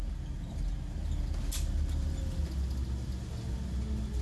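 Scania CN270UB city bus driving, heard from the driver's cab: a steady low rumble of engine and road, with a faint whine that falls slowly in pitch. One sharp click a little under two seconds in.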